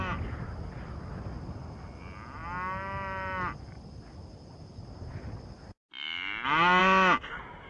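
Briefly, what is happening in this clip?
Cows mooing: two long moos.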